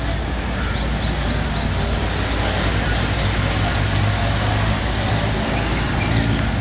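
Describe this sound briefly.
Diesel locomotive engine running with a steady low hum as it hauls a passenger train towards the listener. Small birds chirp over it.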